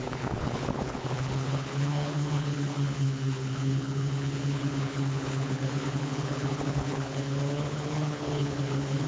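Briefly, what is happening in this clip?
Large multirotor drone's motors and propellers running in flight: a steady buzzing hum whose pitch shifts slightly now and then as the rotors change speed.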